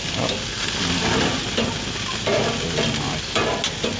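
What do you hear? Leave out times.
Chunks of meat sizzling on a hot gas grill's grate in a steady hiss. Scattered clicks and clinks come from metal tongs turning the pieces.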